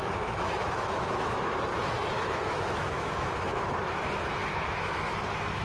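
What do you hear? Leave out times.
Volvo A30D articulated dump truck's diesel engine running steadily under load as the loaded truck drives slowly through mud.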